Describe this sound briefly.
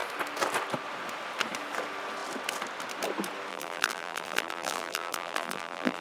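Split wood kindling burning in an open fire pit, crackling steadily with frequent sharp pops at irregular intervals.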